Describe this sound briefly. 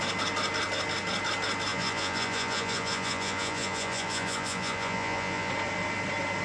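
Small metal lathe running with a steady hum and whine.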